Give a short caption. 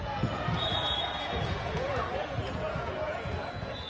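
Busy gym hall during volleyball play: a steady echoing hubbub of spectators' and players' voices.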